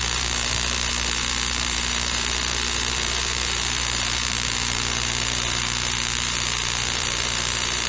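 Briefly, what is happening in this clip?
Steady electrical hum with hiss, with no other sound.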